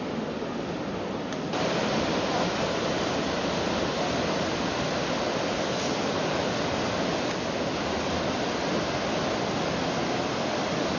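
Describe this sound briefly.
White water rushing steadily over a river weir under a bridge.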